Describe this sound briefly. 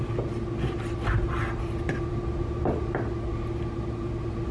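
Chef's knife slicing raw bacon on a wooden cutting board.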